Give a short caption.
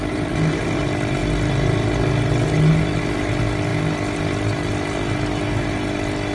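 Small aquarium pump humming steadily, with air bubbling up through the water of a goldfish bowl.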